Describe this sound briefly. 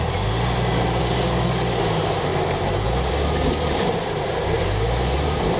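Lifted Jeep Cherokee's engine working under load as it crawls through a deep rut.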